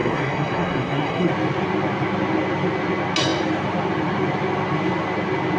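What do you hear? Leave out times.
Rice noodles being stir-fried and turned in a frying pan over a steady background noise.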